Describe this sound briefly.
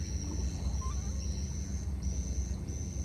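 Outdoor animal ambience.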